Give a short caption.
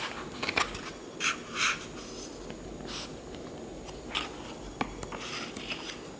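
A book's paper pages being turned and handled.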